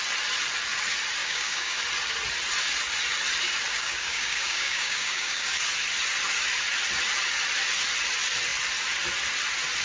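Chicken strips sizzling steadily in a hot frying pan, stirred now and then with a wooden spatula.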